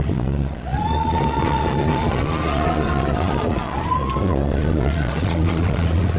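Motorcycle engines running at a drag race, a dense steady rumble, with a few drawn-out high tones in the middle.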